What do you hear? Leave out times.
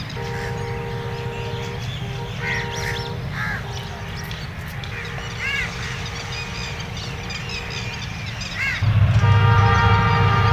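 Diesel locomotive horn sounding faintly several times as the train approaches, over crows cawing.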